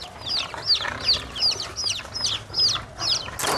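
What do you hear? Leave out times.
Young poultry chicks in a wire cage peeping.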